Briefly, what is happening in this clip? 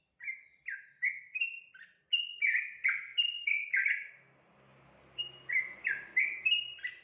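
Yellow-vented bulbul singing.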